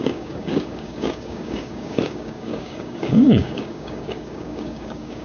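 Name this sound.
chewing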